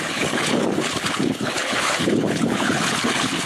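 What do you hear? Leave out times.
Wind buffeting the microphone.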